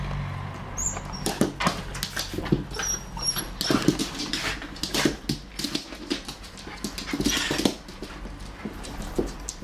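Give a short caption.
Two dogs at play.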